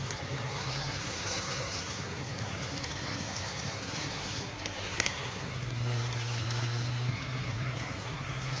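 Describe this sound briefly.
A ferry's engines drone steadily and low, with wind and water noise over them.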